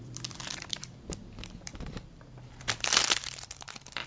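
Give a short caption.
Plastic packaging film around a round mouse pad being pulled open and crinkled by hand.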